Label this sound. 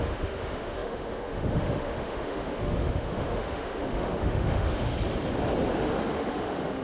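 ocean waves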